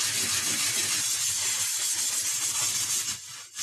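Scouring pad scrubbing a soapy, grease-crusted metal burner plate of a gas stove in quick back-and-forth strokes, a steady scratchy rubbing that stops abruptly a little over three seconds in.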